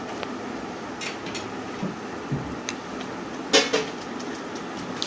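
Low steady hiss of a pan of dal cooking on a gas stove, with a few faint knocks of a metal ladle against the aluminium pan, the loudest about three seconds in.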